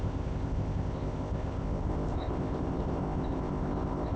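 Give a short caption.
Heavy truck cab at cruising speed: a steady low diesel engine drone mixed with tyre and road noise, and a thin steady tone over it. The level hardly changes.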